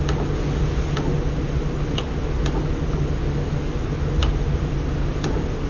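About six faint, irregularly spaced clicks of fingertip taps on a touchscreen, over a steady low hum.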